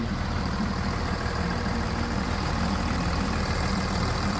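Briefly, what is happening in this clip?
2009 Cummins ISB 6.7-litre inline-six turbo diesel running at idle.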